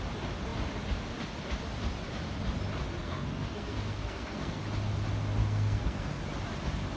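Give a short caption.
Paddle steamer Canberra passing on the river: a steady wash of noise from its paddle wheels and engine.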